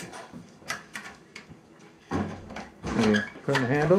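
Hand-cranked pasta machine with a spaghetti cutter attachment being turned, giving irregular clicks and knocks from the crank and cutting rollers. About halfway a voice comes in, louder than the machine.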